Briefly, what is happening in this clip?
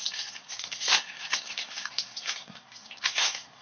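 A foil trading-card pack wrapper being torn open and crinkled by hand.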